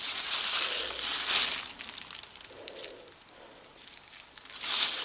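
Thin plastic bag crinkling as it is handled, in two bouts: one from just after the start to about one and a half seconds in, and another about four and a half seconds in.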